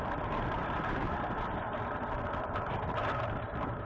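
Loud, steady rumble and wind buffeting on an onboard camera's microphone as a human-powered aircraft rolls along a runway on its takeoff run.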